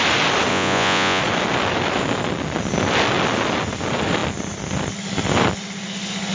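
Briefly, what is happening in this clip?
Portable sandblaster blasting abrasive through its hand nozzle onto a metal part: a loud, steady hiss of compressed air and grit.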